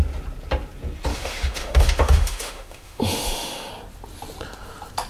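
Handling noise of a 360 mm all-in-one liquid cooler being lifted out of a PC case: irregular knocks and clicks of the radiator, fans and tubing against the case, loudest a little before halfway, with a short rustle about three and a half seconds in.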